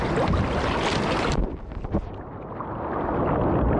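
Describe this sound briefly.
Choppy sea splashing around a sea kayak, with wind on the microphone.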